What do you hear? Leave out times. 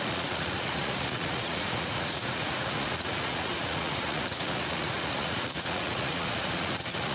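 Insects chirping in short, high, repeated clusters over a steady background hiss.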